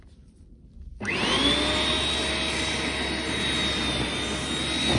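Hyundai corded electric snow thrower switched on about a second in: its motor spins up at once to a steady high whine as the auger throws snow.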